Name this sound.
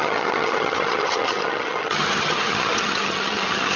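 traffic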